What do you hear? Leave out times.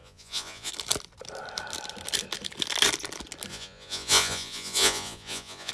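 Foil trading-card pack being torn open and crinkled by hand, a dense crackling with sharp snaps.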